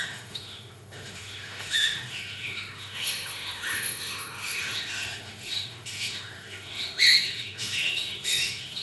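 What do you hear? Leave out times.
Cockatiels pecking and nibbling at a boiled egg in a plastic dish, a steady run of small quick clicks and taps, mixed with short bird chirps and calls.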